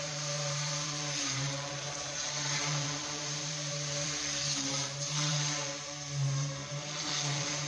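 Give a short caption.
Small electric RC model plane's motor and propeller buzzing steadily in flight, its pitch and loudness dipping and rising a few times.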